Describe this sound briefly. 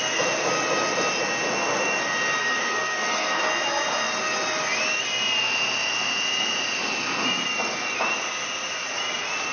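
Small RC toy helicopter's electric motor and rotor blades whining steadily as it hovers and manoeuvres, the pitch of the whine wavering up and down.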